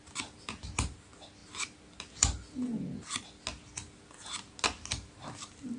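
Small square tarot cards being leafed through by hand, moved one at a time to the back of the deck: faint, irregular card clicks and rubs.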